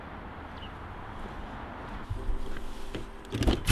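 Low background noise, then a few sharp knocks close together near the end as the driver's door of a 2001 Dodge Neon is shut.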